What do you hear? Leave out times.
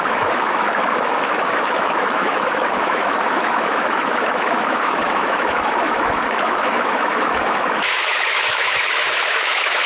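Steady rushing of a creek over rocks.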